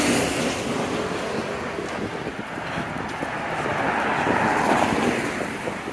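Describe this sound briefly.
Busy city street ambience, with road traffic passing now and then, each vehicle rising and fading over a steady background noise.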